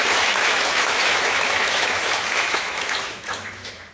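Audience applauding, a dense clapping that fades away over the last second or so.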